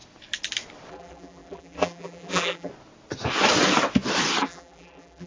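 Box cutter cutting through the packing tape on a cardboard box: a few quick clicks, then short rasping strokes and a longer, louder scraping cut in the middle.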